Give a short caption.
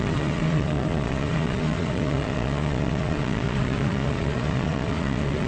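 Can-Am Maverick X3 Max side-by-side's turbocharged three-cylinder engine running hard, heard from inside the open cab.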